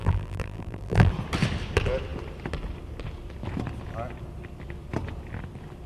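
A handball thudding and sneakers hitting a hardwood court in a large empty arena, a string of sharp knocks that echo, the loudest thud a little over a second in. A short call or two from a voice in between.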